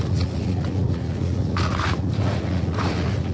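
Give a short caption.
Soft, wet red sand crumbling and being squeezed by gloved hands in a tub of water.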